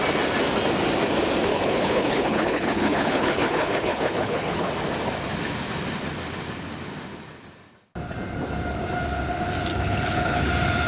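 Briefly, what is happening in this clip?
Freight train cars rolling past with a steady rumble and clickety-clack.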